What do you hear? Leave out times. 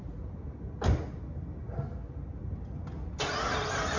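A few sharp clicks.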